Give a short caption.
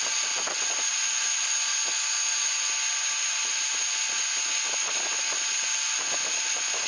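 Lodge & Shipley Model X metal lathe running under a steady turning cut, its tool reducing bolt stock to half-inch diameter. A steady high whine is heard throughout, with faint scattered ticks from the cut.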